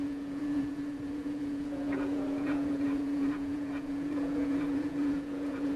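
Conventional milling machine giving a steady hum. From about one and a half seconds in come light, intermittent scraping and ticks as the table is shifted under the HSS end mill to check that the workpiece is flat.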